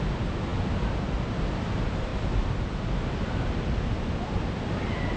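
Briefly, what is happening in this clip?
Steady rush of river water spilling over a concrete weir and falling from a waterfall.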